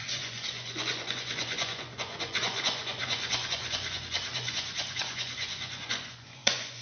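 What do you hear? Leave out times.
A small metal blade scraping dried paint off the plastic cover of a System Sensor smoke detector.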